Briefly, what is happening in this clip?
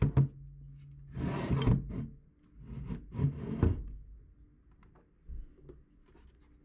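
Handling noises as a small solar panel with a metal mounting frame and a plastic electric-fence energiser are turned over and lifted on a wooden desk: several sharp clicks and knocks.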